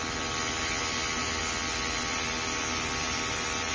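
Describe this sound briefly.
Laser frosting machine running while it etches a mirror's edge: a steady many-toned hum with a high hiss.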